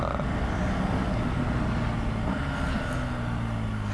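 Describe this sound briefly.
BMW R1200GS flat-twin boxer engine running under way, its pitch gliding up and down with the throttle, over a steady rush of wind and road noise.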